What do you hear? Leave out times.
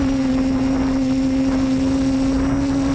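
Quadcopter's electric motors and propellers running at a steady hover, a loud even buzz that wavers slightly in pitch.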